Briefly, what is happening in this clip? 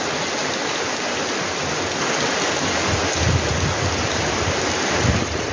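Steady heavy rain falling on a paved lane.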